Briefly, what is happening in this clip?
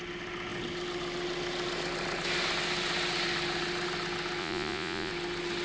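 2021 Kia Cerato's 2.0-litre four-cylinder petrol engine idling steadily with the bonnet open, a steady whine over the engine noise.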